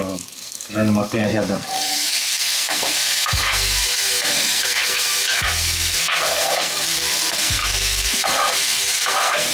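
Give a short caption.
Chopped cactus frying in hot oil in a pan, sizzling steadily while a spatula stirs and scrapes the pan in short strokes.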